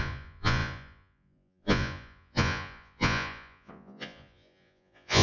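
About eight sharp metal-on-metal hammer blows on a ball joint press clamped over a Ford Explorer's ball joint, each ringing briefly, the last two lighter: shock blows to vibrate a stuck ball joint loose while the press is under load. Near the end an impact wrench starts running steadily on the press screw.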